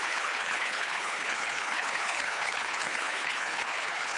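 Large theatre audience applauding, many hands clapping in a dense, steady wash.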